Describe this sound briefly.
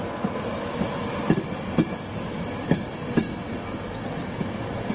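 InterCity 225 Mark 4 coaches rolling past as the train pulls out of the station: a steady rumble with repeated sharp click-clacks of wheels over rail joints, and a faint high whine.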